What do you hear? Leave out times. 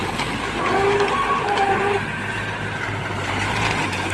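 Tractor engine running under load while its rotavator chops papaya plants and fruit into the soil.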